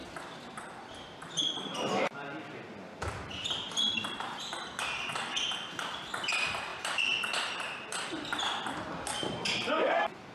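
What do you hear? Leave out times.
Table tennis rallies: the ball clicking in quick runs off rackets and table. Short voice outbursts come between points.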